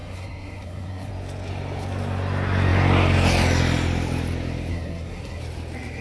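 A motor vehicle driving past, its engine and tyre noise swelling to loudest about two and a half seconds in and then fading away.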